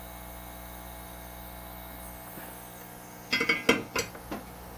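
Steady low electrical hum, then a quick cluster of light, ringing metallic clinks about three and a half seconds in, as the soldering iron is set back in its metal stand.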